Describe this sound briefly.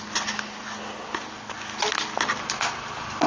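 Sharp cracks and knocks as a frozen water balloon is struck with a tennis racket and chunks of ice clatter onto an asphalt driveway.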